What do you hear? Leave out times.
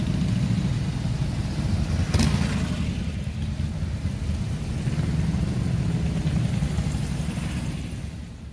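Deep, steady engine rumble of cars rolling slowly past at low revs, led by an old pickup truck, with slow swells in the sound.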